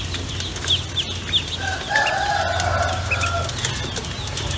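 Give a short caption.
A brood of ducklings peeping faintly and continuously in short, high chirps.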